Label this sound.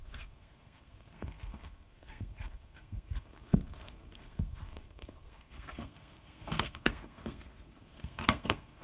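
plastic packaging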